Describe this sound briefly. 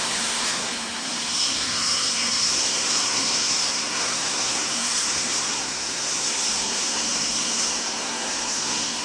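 Steady mechanical workshop noise: a constant high whine over a low hum.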